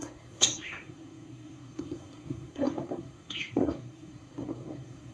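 Caged budgerigars giving a few short, high chirps, the loudest about half a second in, with softer, lower sounds between them over a faint steady hum.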